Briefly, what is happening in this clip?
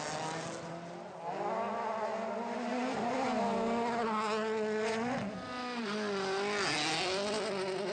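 Rally cars' turbocharged engines at full throttle, the pitch climbing and dropping sharply again and again as they shift through the gears.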